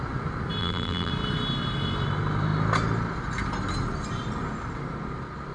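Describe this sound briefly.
Motor scooter riding in city traffic: steady engine and road noise.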